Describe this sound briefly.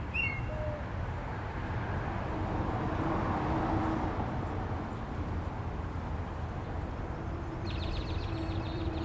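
Outdoor background ambience.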